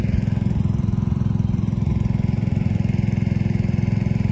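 Small engine running steadily at a constant speed with an even, fast throb, driving a water pump that is draining the pond.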